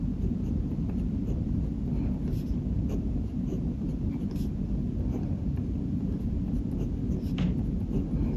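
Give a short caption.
A pen writing on a paper worksheet.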